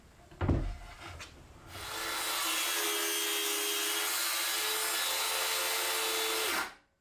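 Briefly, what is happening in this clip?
Power drill running several times amid knocks and tool handling.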